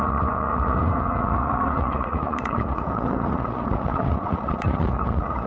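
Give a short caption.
Fat-tire electric bike rolling over asphalt: a steady whine from its electric drive.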